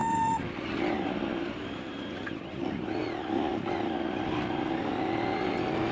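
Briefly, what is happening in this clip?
Motorcycle engine running steadily while riding at low speed.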